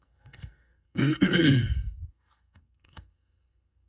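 A man clearing his throat once, about a second in, a rough rasp lasting about a second. A few faint clicks of trading cards being handled come around it.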